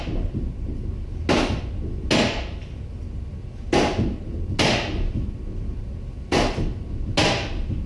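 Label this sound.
sword strikes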